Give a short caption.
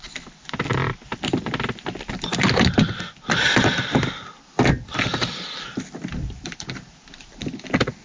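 Torx screwdriver working the screw of a car sun visor's plastic mounting bracket: irregular small clicks, knocks and scrapes of the driver and trim.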